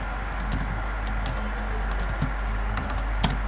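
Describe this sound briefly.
Computer keyboard being typed on: scattered, irregular key clicks over a steady low hum.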